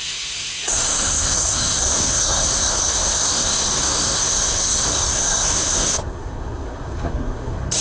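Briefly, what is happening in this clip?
Air hissing out through tire valves as off-road tires are aired down from about 34 to 20 psi for grip on rocks.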